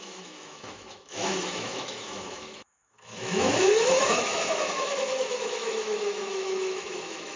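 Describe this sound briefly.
Electric motorcycle's drive motor whining as the throttle is twisted in sport mode: the pitch rises sharply.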